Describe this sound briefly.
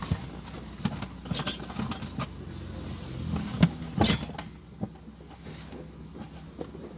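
A run of clicks, knocks and clinks.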